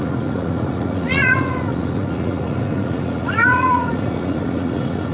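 Tortoiseshell cat meowing twice, each meow rising and then falling in pitch, about two seconds apart, over the car's steady low hum. A single sharp click right at the start.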